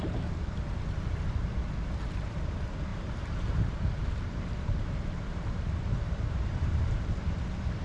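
Steady wind buffeting the microphone, with the rushing of a fast river current below a dam spillway.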